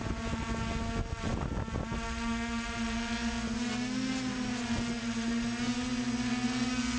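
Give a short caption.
DJI F550 hexacopter's six brushless electric motors and propellers, heard from on board, buzzing steadily, the pitch wavering up and down as the throttle changes.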